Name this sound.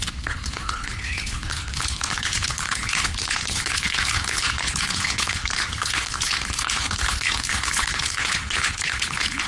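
clicking patter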